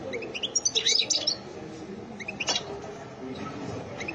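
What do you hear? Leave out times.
European goldfinch singing: quick chirps and twittering notes.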